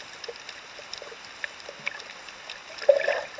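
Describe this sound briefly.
Muffled underwater water sounds heard through an action camera's waterproof housing.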